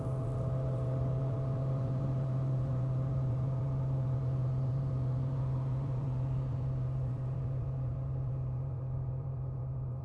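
Loud, steady low drone, a soundtrack drone, holding one deep pitch; the faint hiss above it fades away near the end.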